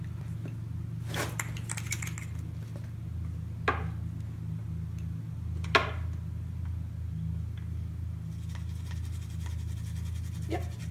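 Soft clicks and taps over a low steady hum, the loudest click about six seconds in.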